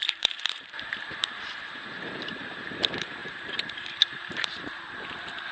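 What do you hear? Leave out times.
A tree climber handling a climbing rope and gear among snowy fir limbs: rustling and scraping, with scattered sharp clicks and jangles of hardware.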